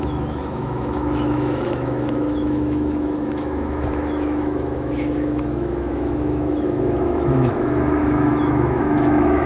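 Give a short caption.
Avro Lancaster bomber's four Rolls-Royce Merlin V12 engines droning as it flies toward the listener.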